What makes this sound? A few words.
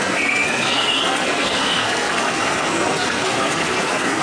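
waterfall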